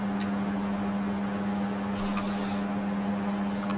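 A steady low hum with a buzzing ladder of overtones, unchanging throughout, with a few faint ticks.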